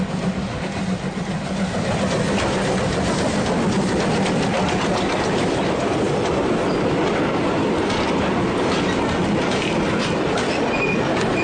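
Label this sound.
steam train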